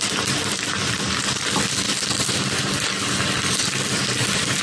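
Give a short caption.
Eggplant slices frying in hot oil in a pan, a steady sizzle with scattered sharp crackles.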